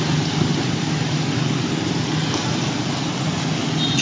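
Steady low motor hum under a hiss of outdoor background noise, with a few short high chirps near the end.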